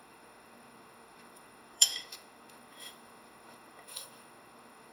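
Metal spoon clinking against a ceramic plate while eating: one sharp, ringing clink about two seconds in, then a few lighter taps and scrapes as food is scooped up.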